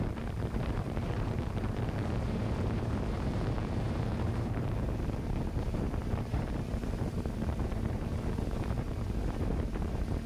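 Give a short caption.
3DR Solo quadcopter's propellers and motors, heard through its on-board camera: a steady loud rush of noise with a low hum under it, mixed with wind buffeting the microphone.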